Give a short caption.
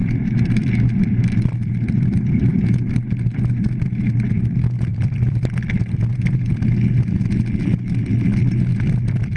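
Mountain bike riding fast over a dirt forest trail, heard through a bike-mounted GoPro: a steady, loud low rumble of wind and trail vibration.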